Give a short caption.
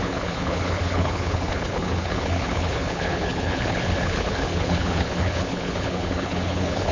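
Twin Suzuki outboard motors running steadily at speed on a speed boat, a constant low engine drone under the rush of the wake and spray off the hull.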